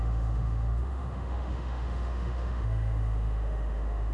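Diesel engine of a Hyundai Robex 1300W wheeled excavator working under load while it digs, a steady low drone. Its note changes about a second in and again near three seconds as the load shifts.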